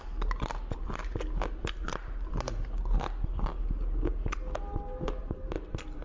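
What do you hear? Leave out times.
Crisp crunching and chewing as a mouthful of hard candy is bitten.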